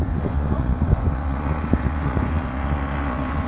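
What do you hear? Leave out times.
Motorboat engine running steadily, with wind buffeting the microphone.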